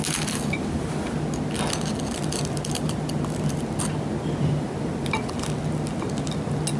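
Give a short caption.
Chopsticks prying a pan-fried gyoza loose from its crispy lattice skirt on a ceramic plate: faint, scattered crackles of the brittle crust and light clicks of chopstick tips.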